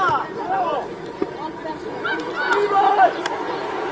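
Indistinct shouts and calls from players and onlookers across an outdoor football pitch, with a couple of short sharp knocks, one about one and a half seconds in and one near the end.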